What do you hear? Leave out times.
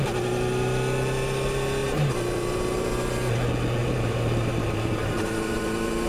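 Kawasaki Z900RS inline-four motorcycle engine accelerating hard from a standstill.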